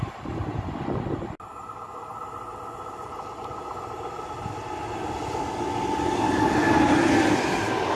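Electric freight train of lorry trailers on Lorry-Rail wagons, hauled by a BB 27000 locomotive, approaching and passing close by. After an abrupt break about one and a half seconds in, the rolling of its wheels on the rails builds steadily, with a few held tones in it, and is loudest near the end as the wagons go past.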